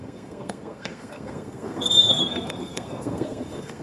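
A referee's whistle blown once: a short, shrill blast about two seconds in.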